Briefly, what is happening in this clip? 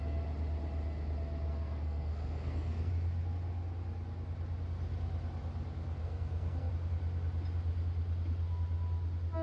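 Two diesel locomotives double-heading a passenger train, their engines rumbling as they pull slowly past.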